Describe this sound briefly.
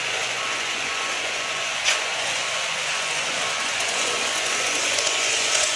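Model electric trains running on sectional track: a steady rolling hiss of small metal wheels on the rails.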